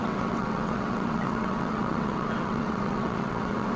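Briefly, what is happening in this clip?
High-pressure sewer jetter's engine and pump running steadily while the jetting hose works inside a blocked house rainwater drain pipe.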